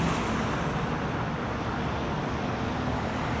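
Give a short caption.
Steady rumble of idling truck engines and highway traffic.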